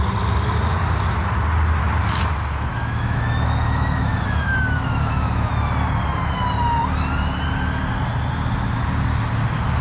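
Ford Mustang convertible's engine rumbling low and steady as the car pulls out close by. Over it, a high siren-like whine climbs, slides down over a few seconds, then jumps back up about two-thirds of the way in.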